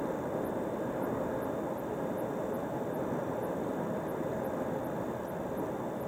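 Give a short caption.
Steady road and tyre noise inside a car's cabin while it cruises along a highway.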